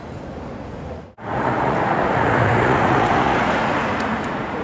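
Street traffic: a car driving past close by, its engine and tyre noise coming in loud after a cut about one and a half seconds in, then slowly fading.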